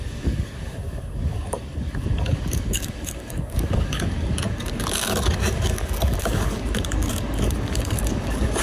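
A metal pry tool scraping and levering broken mirror glass out of a plastic mirror housing, with sharp clicks and clinks of glass shards and a longer scrape about four and a half seconds in. Wind rumbles on the microphone throughout.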